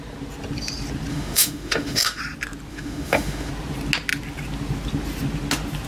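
Beer can being opened: two sharp cracks of the ring-pull close together about two seconds in, the second followed by a short fizz, then a few lighter clicks and taps over a low steady hum.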